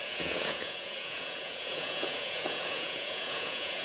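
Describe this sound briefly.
Electric hand mixer running steadily, its twin beaters whisking a thin egg-and-sugar batter in a plastic bowl, kept running while oil is added, with a few light knocks along the way.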